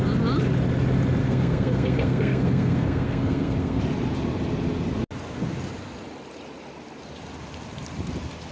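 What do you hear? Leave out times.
Steady engine drone and road noise from a moving motorhome.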